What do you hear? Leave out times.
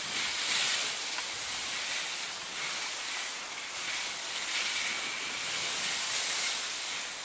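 Skis sliding over snow on a downhill run, a steady hiss that swells and eases, with wind on the microphone.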